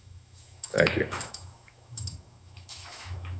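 A few faint, sharp clicks over a steady low hum, otherwise near silence.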